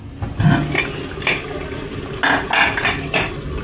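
Metal lid and ladle clinking and scraping against an aluminium pressure-cooker pot as browned chicken masala is uncovered and stirred: about seven sharp clinks, starting about half a second in.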